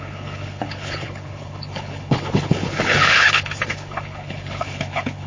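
Small items and packaging being handled: scattered light clicks and taps, with a brief rustle of plastic a little past the middle, over a low steady hum.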